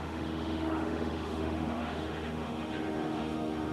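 A steady engine drone, even in pitch, that comes in shortly after the start, with faint voices in the background.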